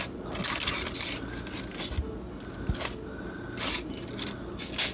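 Aluminium foil crinkling and a fork scraping in a series of short bursts as flakes of grilled catfish are picked off the foil, with one sharper scrape near the end.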